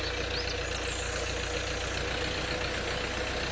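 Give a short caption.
A tractor engine idling steadily, with a low, even hum.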